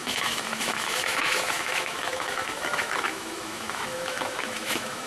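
Light rustling with many short crackling clicks, thickest in the first half, then a few scattered clicks about four and a half seconds in.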